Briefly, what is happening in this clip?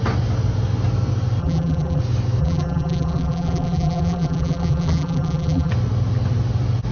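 A steady low machine hum of kitchen equipment, over the even sizzle of French fries bubbling in a commercial deep fryer's oil.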